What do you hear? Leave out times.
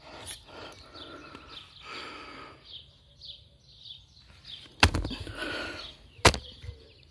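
Dry wood being split with an Albainox fixed-blade knife: crackling and scraping of the wood against the blade.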